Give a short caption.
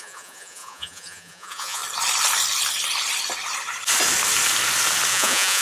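Bacon strips and a burger patty frying on a hot flattop griddle, a steady sizzle.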